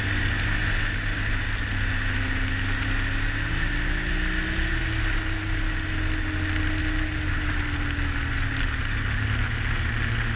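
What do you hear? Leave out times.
Yamaha Sidewinder snowmobile's turbocharged three-cylinder four-stroke engine running steadily at trail-cruising speed, with a steady high whine and a hiss of track and snow. The engine note rises and eases slightly with the throttle.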